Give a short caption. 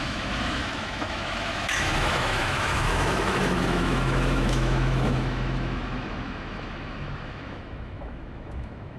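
City street traffic: a steady hum of road noise.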